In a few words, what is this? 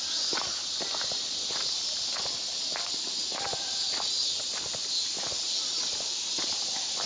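footsteps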